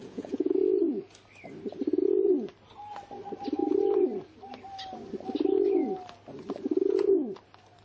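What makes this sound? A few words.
pigeon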